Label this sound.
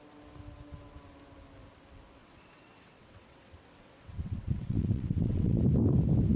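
wind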